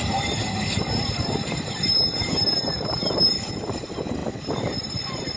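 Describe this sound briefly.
Articulated low-floor streetcar rolling through a curve in the track, its steel wheels squealing against the rails in several long, steady high tones over a low rumble.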